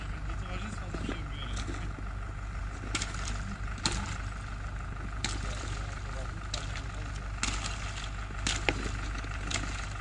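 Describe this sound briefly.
Wind rumbling steadily on the microphone, with scattered small splashes and clicks as a person wades through icy, slushy lake water.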